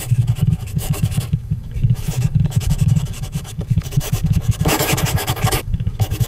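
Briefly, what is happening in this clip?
A stylus writing on a tablet surface: faint scratching and light tapping in short, irregular strokes as handwritten equations are written.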